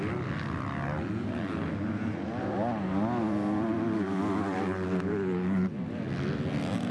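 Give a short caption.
MX2 motocross bike engines revving hard on the track, their pitch rising and falling with the throttle.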